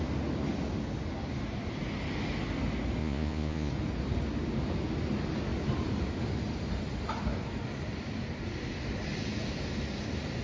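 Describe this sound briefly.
Lisbon heritage tram rolling along street rails.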